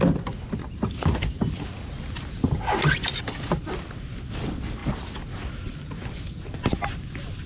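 Irregular knocks and clatter of a landing net and gear handled against a fishing kayak's hull, with a brief rustle about three seconds in and a sharp double click near the end.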